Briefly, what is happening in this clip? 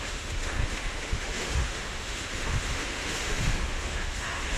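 Fast-flowing floodwater rushing across a road, a steady wash of water noise, with wind rumbling on the microphone.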